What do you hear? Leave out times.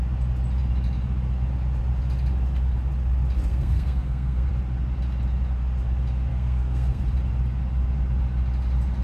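Stagecoach London bus heard from inside the passenger saloon while under way: a steady low drive hum and road rumble, the hum the uploader calls a decent electric-train sound.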